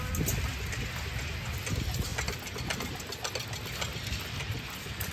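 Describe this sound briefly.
Antique hit-and-miss gas engines running, a steady low chugging dotted with irregular sharp pops and clicks.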